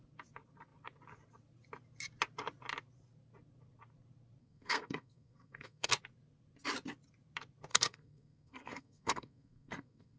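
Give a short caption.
3D-printed PLA parts being handled and fitted together: irregular sharp plastic clicks and taps as twist-locking pins are pushed through brackets and rods.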